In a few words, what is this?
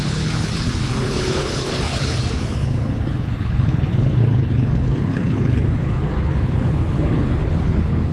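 traffic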